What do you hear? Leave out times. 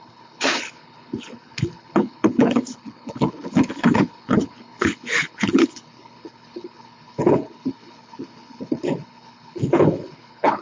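Hands handling white cardboard trading-card boxes and a hard plastic card case: irregular knocks, taps and sliding scrapes.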